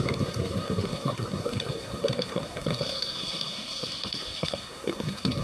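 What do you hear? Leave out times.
Scuba diver breathing through a regulator underwater.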